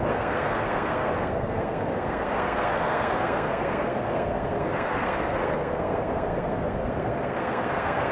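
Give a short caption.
Bristell NG5 light aircraft in flight heard from an onboard camera: a loud, steady rush of wind and engine noise.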